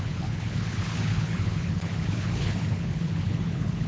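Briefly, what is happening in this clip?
Sea waves washing onto a beach, with wind buffeting the microphone in a steady low rumble.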